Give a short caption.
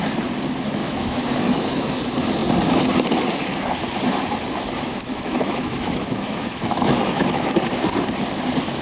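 Dog sled moving along a packed snow trail behind a running dog team.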